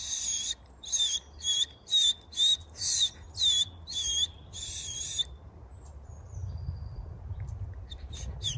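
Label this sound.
bird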